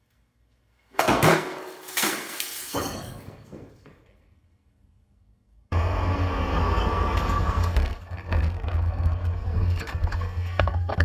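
A sharp crash about one and a half seconds in as a golf swing strikes an overhead light and it shatters, the clatter dying away over the next two seconds. From about five and a half seconds in comes a loud, steady wind rumble on a helmet camera's microphone, with clattering knocks as mountain bikes crash into a grassy bank.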